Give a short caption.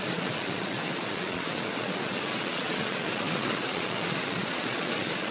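Heavy rain pouring down in a storm, a steady unbroken hiss.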